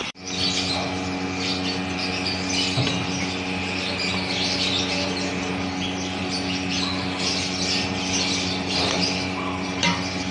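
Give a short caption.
Small birds chirping over a steady hum, with a couple of light knocks.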